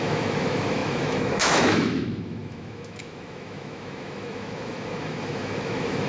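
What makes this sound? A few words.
revolver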